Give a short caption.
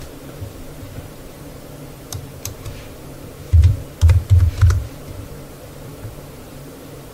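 Typing on a computer keyboard in three short, faint bursts of key presses, with a few separate clicks between them.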